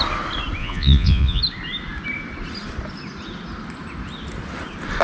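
Small birds chirping in short rising and falling notes over faint outdoor background noise, with a brief knock about four and a half seconds in.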